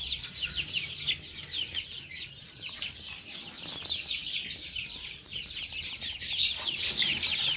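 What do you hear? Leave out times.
A flock of 19-day-old Joper (ayam kampung super) chicks peeping continuously, many short, high chirps overlapping.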